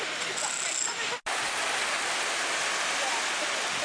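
Steady rushing noise of outdoor street ambience on a handheld camera's microphone, with faint voices in the first second. It drops out abruptly for an instant about one and a half seconds in at an edit cut, then carries on.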